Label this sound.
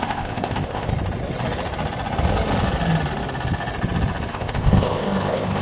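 off-road vehicle engine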